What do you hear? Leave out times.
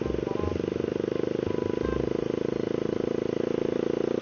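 Suzuki Satria FU's single-cylinder engine under acceleration.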